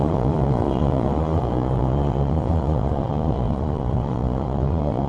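Steady low rumble of city road traffic, heard from inside an enclosed bus rapid transit station.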